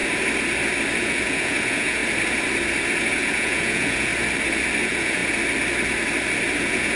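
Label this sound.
wind tunnel fan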